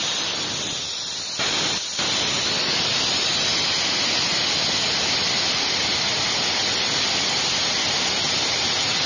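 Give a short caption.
Wire metal-spray gun atomising aluminium bronze wire onto the undercut shaft of a final drive hydraulic pump as it turns on the lathe.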